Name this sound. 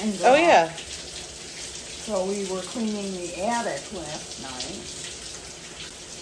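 pouring drink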